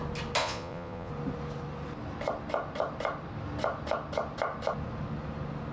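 A glazed ceramic lid clinks as it is set on an earthenware donabe. Then a kitchen knife chops on a wooden cutting board in two quick runs, four strokes and then five, about four a second.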